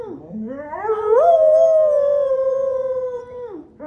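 English Springer Spaniel howling. One howl trails off in a falling slide, then the dog starts a long howl that rises in pitch, holds steady for a couple of seconds and falls away near the end, and a new rising howl begins at the end.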